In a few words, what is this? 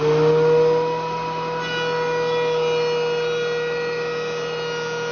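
thickness planer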